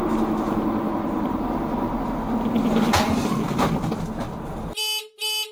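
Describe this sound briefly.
Car traffic and a car horn heard from inside a moving car.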